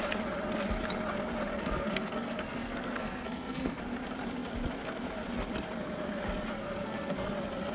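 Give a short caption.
Electric motor and gearbox of a 1/10-scale SCX10 II–clone RC rock crawler whining steadily as it drives over gravel, with small clicks and crunches from the tyres on the stones.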